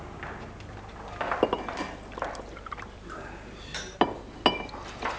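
Drinking glasses and tableware clinking as they are handled on a table: a scatter of short chinks, some with a brief glassy ring, the clearest around three and a half to four and a half seconds in.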